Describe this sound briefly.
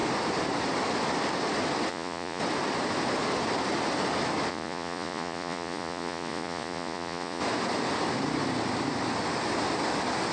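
Floodwater pouring over an overflowing dam spillway and rushing through a rocky channel below, a steady unbroken rush of whitewater. The dam is spilling because the reservoir is at its maximum level after heavy rain.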